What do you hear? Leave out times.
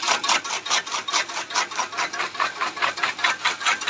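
Electric chaff cutter chopping dry maize stalks: a rapid, regular run of crunching cuts over the steady hum of its motor.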